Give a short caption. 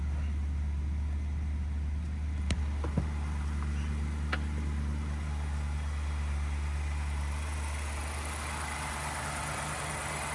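2008 BMW 550i's 4.8-litre V8 idling steadily at about 1,000 rpm.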